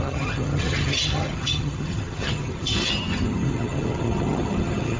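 Steel tyre irons clinking and scraping against a tractor wheel's steel rim as the tyre bead is levered on, with a handful of sharp metallic clinks in the first three seconds over a low steady hum.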